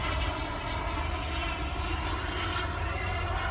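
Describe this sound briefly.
Miniature jet turbine of an Aerofoam T-45 RC model jet running in flight overhead, a steady jet whine whose pitch bends slowly as the plane passes, a little fainter later on as it moves off.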